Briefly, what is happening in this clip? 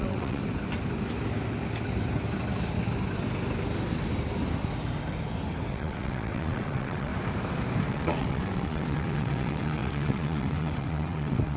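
Road traffic noise.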